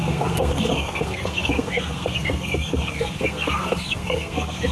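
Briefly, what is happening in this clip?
A large flock of young chickens peeping and clucking all at once, a dense, unbroken chatter of short high chirps.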